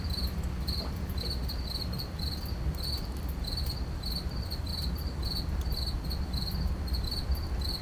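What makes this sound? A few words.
cricket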